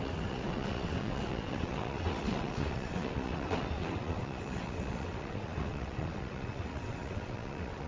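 Ride noise inside an R142 subway car running on the track: a steady rumble of wheels and motors, with a faint high-pitched whine and a single click about three and a half seconds in.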